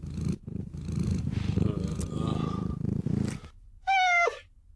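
Cat purring steadily for about three and a half seconds, then one short meow about four seconds in that falls in pitch at its end.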